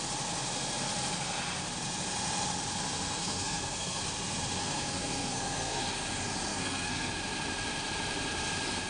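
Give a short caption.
Wide-belt sanding machine running with a loud, steady hiss and a steady whine held through it.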